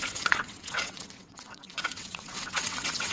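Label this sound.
plastic wrap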